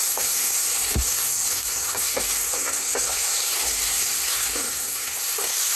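Sliced red onions sizzling in hot olive oil in a frying pan, stirred with a wooden spatula. A steady sizzle, with a few sharp knocks, the loudest about half a second in.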